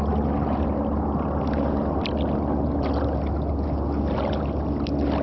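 Steady low motor hum, with a couple of faint clicks.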